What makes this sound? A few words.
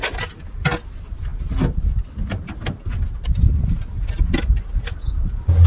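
shovel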